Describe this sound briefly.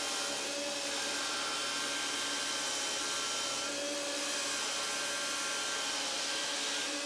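Electric floor-grooving machine cutting small grooves into smooth concrete slatted barn floor with a grinding disc, to roughen it so cows don't slip. It is a steady motor whine and grinding whose pitch wavers slightly under load.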